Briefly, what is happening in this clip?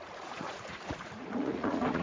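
River water splashing and sloshing around a wading guide and a landing net as a large trout is netted beside a drift boat.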